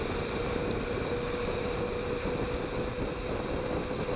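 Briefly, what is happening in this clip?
Kawasaki Versys 650 parallel-twin engine running while cruising on the road, heard from the rider's helmet camera, with wind rush on the microphone. The engine note holds fairly steady and climbs slowly.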